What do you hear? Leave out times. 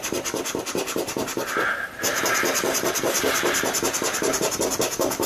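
Scratch-off lottery ticket being scraped with the edge of a flat scraper.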